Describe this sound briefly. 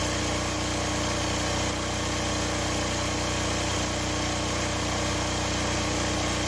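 Aurora AGI6500DE diesel generator's single-cylinder air-cooled engine running steadily, still warming up after a cold start at about 30°F.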